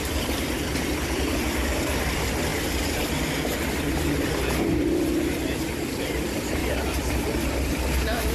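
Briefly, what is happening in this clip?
City street ambience: a steady low rumble of road traffic.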